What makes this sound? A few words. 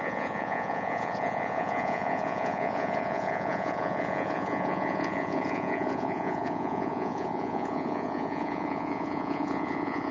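miniature train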